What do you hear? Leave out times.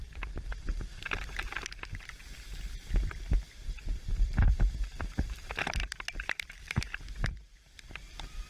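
Full-suspension mountain bike rattling and jolting over loose rocky gravel at speed, a dense run of irregular clatter and knocks over low wind rumble on the microphone.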